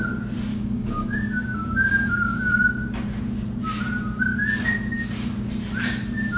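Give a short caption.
A person whistling a tune: short phrases of quick notes that step up and down, with brief pauses between phrases.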